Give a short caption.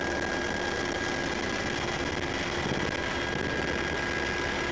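Cabin noise inside a UH-60 Black Hawk helicopter in flight: its twin turboshaft engines and rotor make a steady, loud rushing drone with several high, steady whining tones on top.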